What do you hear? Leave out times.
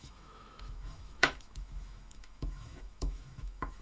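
White cardstock card base being folded in half and burnished along the crease with a bone folder: soft rubbing and sliding of paper, with scattered taps and clicks.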